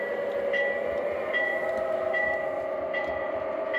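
MTH RailKing New York Central Aerotrain model's onboard sound system playing departure sounds: a locomotive bell rings steadily, about five or six strokes over four seconds, over a steady diesel engine drone.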